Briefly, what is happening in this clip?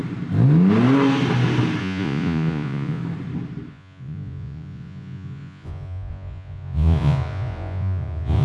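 BMW M4 G82's S58 twin-turbo straight-six idling and given short throttle blips, each a quick rise and fall in pitch.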